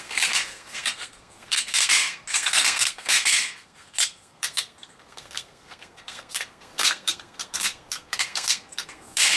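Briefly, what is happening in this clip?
Folding metal-framed camp table and stand being unfolded and set up: a string of sharp clicks, knocks and rattles as legs and frames lock into place, with fabric rustling.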